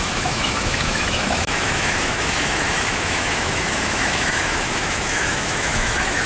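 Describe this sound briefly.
Waterfall spilling down wet rock, with drops spattering onto the pool below: a steady hiss of falling water with fine scattered taps.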